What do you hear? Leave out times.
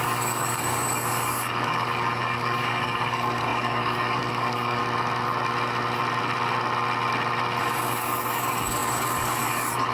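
Sharpening machine's electric motor running steadily with its grinding wheel spinning, while the steel jaws of a Mundial 722 cuticle nipper are ground against the wheel's edge. It is the first, coarse finishing pass on the cutting edge.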